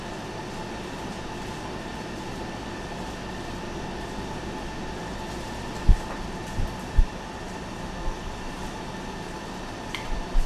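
Steady machine hum, with a few dull low thumps about halfway through and again near the end.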